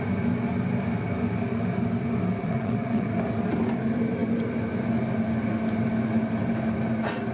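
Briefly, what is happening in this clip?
Steady drone of commercial kitchen equipment, a gas grill's burners and ventilation fan humming with several unchanging tones.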